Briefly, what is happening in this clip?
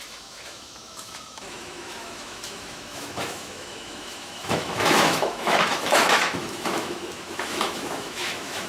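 Empty glass beer bottles clinking inside cardboard cases as the cases are carried and set down on the metal cargo bed of an electric tricycle, with knocks, thuds and cardboard scraping.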